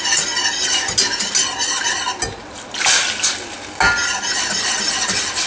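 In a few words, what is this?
sizzling roux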